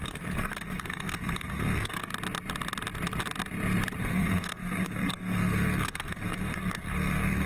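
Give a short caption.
KTM trail bike engine running under way on a dirt forest track, its revs rising and easing again and again as the rider works the throttle.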